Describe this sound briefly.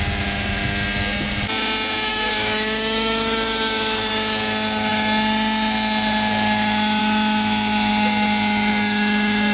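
Nitro-engine RC helicopter running with a steady high-pitched whine from its engine and rotor.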